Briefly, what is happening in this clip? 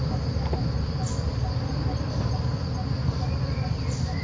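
Insects droning steadily at a high, even pitch.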